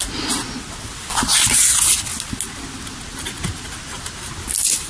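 Paper and cardstock being handled and slid over a craft mat: soft rustles and a few light ticks, with a brighter rustle and a click near the end.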